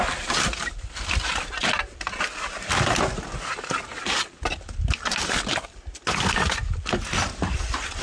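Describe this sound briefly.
A wooden stick scraping and knocking on wooden boards as frozen food scraps are pushed deeper into a worm bin: irregular scrapes and knocks.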